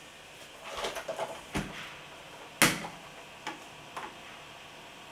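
Hard objects being handled: a short run of rattling clicks, a duller knock about one and a half seconds in, a sharp, loudest knock about two and a half seconds in, then two lighter clicks.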